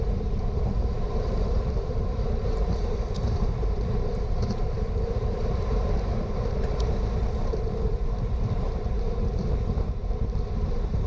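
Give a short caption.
Steady, loud wind rushing over the microphone of a camera on a racing bicycle at speed, with the hum of the bike underneath and a couple of faint clicks.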